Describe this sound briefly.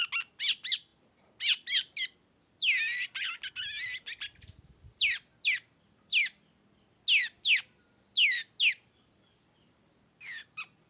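Long-tailed shrike (cendet) singing.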